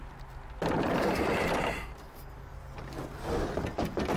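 A push mower being lifted onto a pickup's plastic bed liner: a loud scraping rustle about a second in, then several sharp knocks near the end as the mower's plastic deck and wheels bump against the bed.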